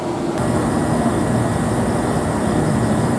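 Steady hum of an electric train standing at the platform, with a faint high whine over it. It gets louder a little under half a second in.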